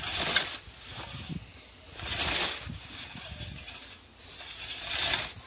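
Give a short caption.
Hand scythe mowing green fodder growth (alfalfa sown with maize).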